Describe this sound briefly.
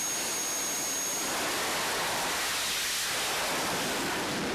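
Jet dragster's jet engine at full power as the car runs down the drag strip.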